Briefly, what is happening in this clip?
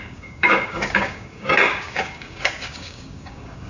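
Repeated short metallic clicks and clinks, in irregular bursts, from a hand tool on the bolts and from the steel clutch parts being handled as an old South Bend clutch pressure plate and disc are unbolted and pulled off the flywheel.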